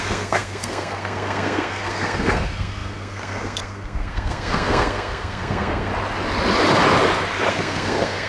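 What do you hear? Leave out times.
Sea waves washing on the shore, surging and easing, with wind on the microphone. A few sharp clicks and a low steady hum lie underneath.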